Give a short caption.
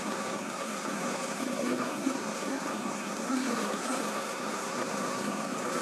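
Homemade bucket mixer running: a 3/4 hp electric motor turns a 5-gallon bucket through a gear reduction unit with a steady hum. Dry sand churns and scrapes against the shovel blade held in the spinning bucket.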